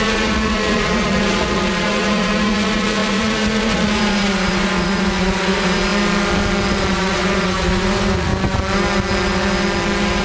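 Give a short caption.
DJI quadcopter's electric motors and propellers humming steadily in flight, heard from its on-board camera, the pitch shifting a little as it manoeuvres.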